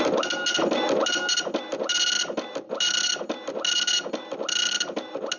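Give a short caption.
Dot-matrix printer printing.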